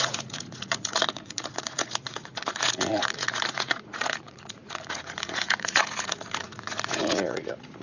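Wrapper of a Fleer Showcase hockey card pack crinkling and tearing as it is opened by hand, with a rapid, uneven run of crackles throughout.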